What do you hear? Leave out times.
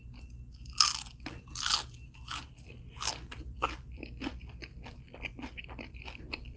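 Close-miked biting and chewing of crispy fried chicken: a long run of sharp crunches.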